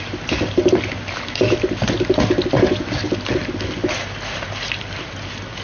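Wooden spatula stirring and turning beef slices frying in oil in a nonstick wok: a run of light scrapes and taps against the pan, quieter near the end, over a soft sizzle.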